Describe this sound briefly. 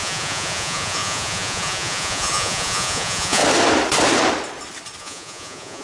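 A hunting dog's collar bell jingling irregularly as the dog works the cover.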